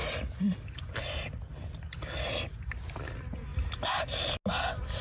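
A person eating fish with a spoon: chewing, with short sharp breaths about once a second and a brief hummed "mm" under a second in.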